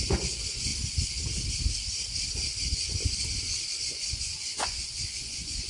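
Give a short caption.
Insects chirring in a steady high-pitched chorus.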